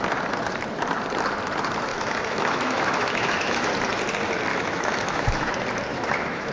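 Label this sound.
applause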